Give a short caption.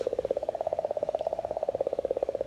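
Sonified recording of comet 67P/Churyumov–Gerasimenko's magnetic oscillations from the Rosetta spacecraft.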